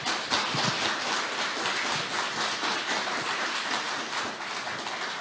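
Audience applauding: many hands clapping at once, starting suddenly and tapering slightly toward the end.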